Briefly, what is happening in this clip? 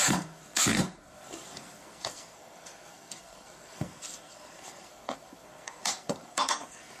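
Cordless drill driving a wood screw through a pine board.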